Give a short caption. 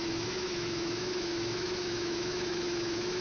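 Belt-driven test rig running steadily: a Fisher & Paykel Smart Drive washing machine motor, rewired with neodymium magnets, spun as a generator, with one loud constant whine over a wide, even mechanical noise.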